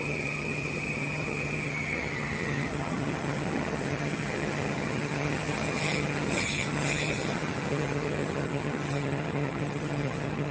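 Metro-North M8 electric multiple-unit train moving along the platform. A high steady whine drops in pitch about one and a half to two and a half seconds in, over a steady hum. A few short hissing bursts come about five and a half to seven and a half seconds in.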